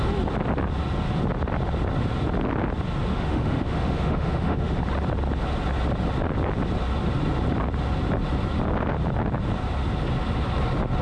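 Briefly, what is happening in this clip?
Steady, loud wind noise buffeting the microphone of a camera carried on a moving road bike.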